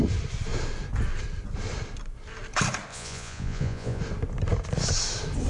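Footsteps of people moving quickly through empty rooms, with gear and clothing rustling and a sharp knock about three seconds in.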